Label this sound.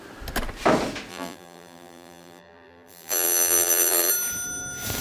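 telephone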